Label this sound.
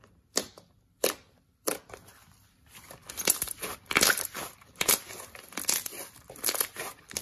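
slime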